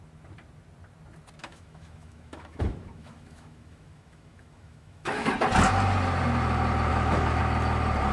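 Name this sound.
pickup truck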